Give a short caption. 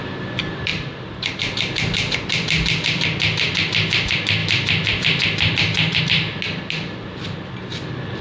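Kitchen knife chopping onions on a plastic cutting board.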